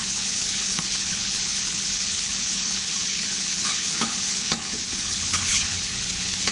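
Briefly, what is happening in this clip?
Chorizo, beans and cubed bacon sizzling steadily on a hot Blackstone steel griddle, with a metal spatula scraping and ticking on the cooktop as the food is turned.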